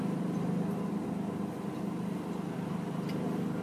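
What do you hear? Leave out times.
Helicopter on a deck with its rotor turning, heard from behind glass as a steady low drone.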